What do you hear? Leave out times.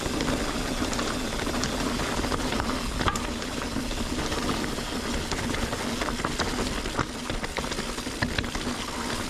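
Full-suspension mountain bike on Maxxis Forekaster 29x2.20 tyres riding rough, rocky trail: a continuous rush of tyre and trail noise, with the bike rattling and knocking many times over the stones.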